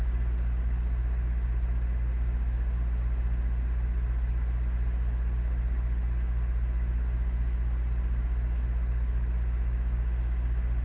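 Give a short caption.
A steady low hum with an unchanging pitch and level.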